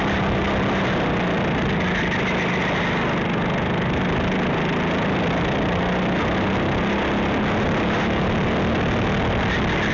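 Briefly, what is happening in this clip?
Racing go-kart engine running hard at speed, recorded onboard at close range, its note dipping and rising slightly through the corners over a constant loud rushing noise.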